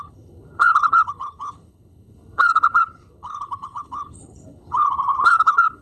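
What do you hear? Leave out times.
Zebra dove (perkutut) cooing.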